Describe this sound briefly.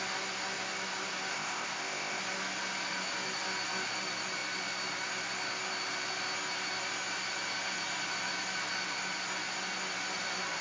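Countertop electric blender switched on and running steadily, whirring as it mixes a thin liquid batter.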